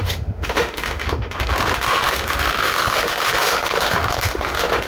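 Plastic toy packaging crinkling and crackling as it is handled and opened, a dense run of small crackles that builds from about a second in.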